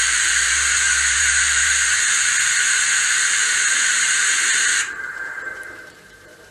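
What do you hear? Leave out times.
Sound decoder in an N scale 2-6-0 model steam locomotive playing a steady steam hiss through its small speaker.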